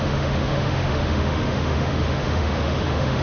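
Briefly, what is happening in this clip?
Claas Lexion 7700 combine harvester running steadily while cutting oats: a constant low hum of engine and threshing machinery, heard from inside the cab.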